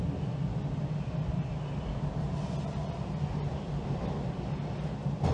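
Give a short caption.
A TTC Line 2 subway train (Bombardier T1 cars) running as it pulls away from a station into the tunnel, heard from inside the car as a steady low rumble.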